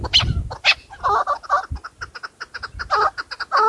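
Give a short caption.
Chukar partridges calling, a long rapid run of clucking notes. Wind gusts rumble on the microphone now and then.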